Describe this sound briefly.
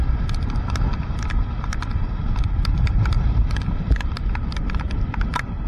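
Wind rumbling over the microphone of a moving motorcycle in the rain, with fast irregular ticks of raindrops hitting the camera and a faint steady whine underneath.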